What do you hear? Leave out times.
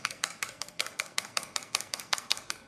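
A metal utensil beating a seasoned raw egg in a small stainless steel bowl.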